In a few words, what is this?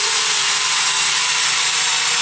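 power tool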